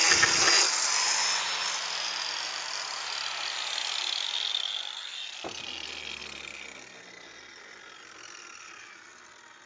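Power grinder grinding briefly, then switched off, its whine falling steadily in pitch as the disc spins down and fades. A single sharp knock a little before five and a half seconds in.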